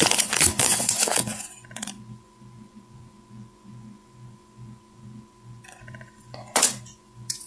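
Wire whisk clicking rapidly against a mixing bowl for about two seconds as yeast is stirred into flour. A short, sharp rustle comes near the end.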